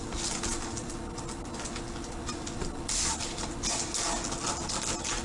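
Clear plastic wrapper crinkling and crackling as hands handle a stack of trading cards, in irregular bursts that are loudest a little past halfway through.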